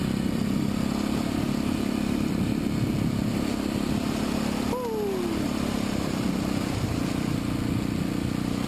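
Trail bike engine running at steady revs while being ridden. About halfway through, a short tone falls in pitch.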